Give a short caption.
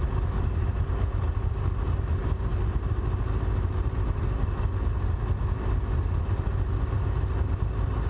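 Yamaha R6 inline-four race bike idling steadily at close range, with other race motorcycles idling around it.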